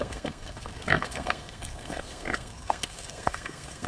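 Large meat hogs grunting in short scattered bursts as they feed, with brief clicks and rustles of eating and movement in between.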